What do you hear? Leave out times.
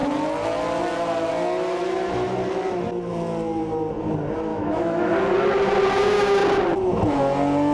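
BMW M3 race car's engine, heard from the cockpit, revving hard up through the gears, its pitch climbing under acceleration and falling sharply at each shift or lift-off.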